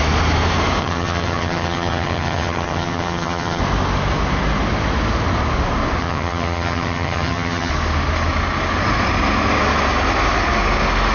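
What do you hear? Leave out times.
Fire engines' diesel engines running and driving past on a street, with road traffic noise.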